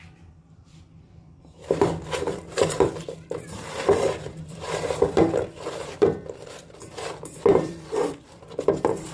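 Food being stirred in a metal rice cooker pot: irregular clinks, knocks and scraping against the pot, starting about one and a half seconds in.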